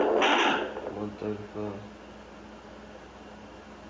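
Home fetal Doppler speaker: a loud rush of static as the probe moves over the belly, then three quick even pulses about a third of a second apart, then only a faint steady hum.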